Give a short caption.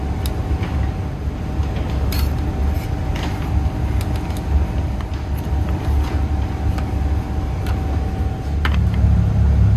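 A steady low rumble with a faint held tone, scattered light clicks and taps over it.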